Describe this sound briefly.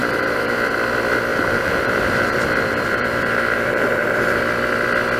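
Motor scooter's engine running steadily under way.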